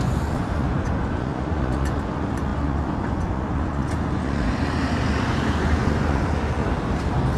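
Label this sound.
traffic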